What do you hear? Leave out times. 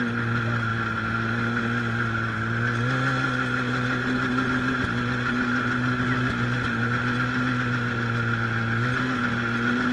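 Snowmobile engine running under way.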